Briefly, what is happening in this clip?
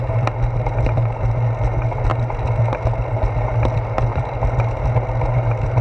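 Bicycle rolling along a concrete sidewalk, heard through a handlebar-mounted camera: a loud, steady rumble of tyre and frame vibration with many small clicks and rattles.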